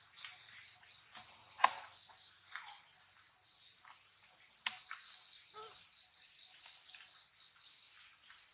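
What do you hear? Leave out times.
Steady high-pitched insect chorus, faint.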